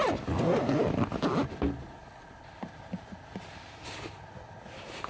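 Backpack zipper being pulled in quick sweeping strokes for about two seconds, ending in a sharp click, followed by faint handling ticks.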